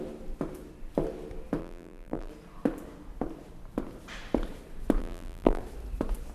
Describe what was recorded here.
Recording (Zoom H4n) of myself walking down a long corridor through the art collection of 'Hamburger Bahnhof'.